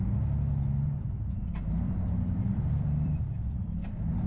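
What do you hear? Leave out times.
Kenworth W900L's Cummins ISX diesel heard from inside the cab, idling steadily with a turn signal ticking.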